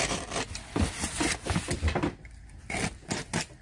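Box cutter slicing the packing tape on a small cardboard box: a run of short scratchy rasps over about two seconds, then a few clicks and scuffs as the cardboard box is handled.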